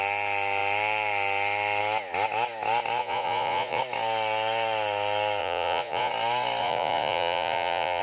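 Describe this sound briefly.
Two-stroke chainsaw running at full throttle while cutting into the trunk of a large merbau hardwood tree. Its engine pitch wavers up and down continuously as the chain loads in the wood, dipping sharply a few times.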